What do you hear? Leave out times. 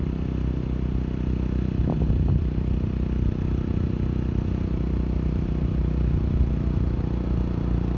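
Motorcycle engine running steadily while riding.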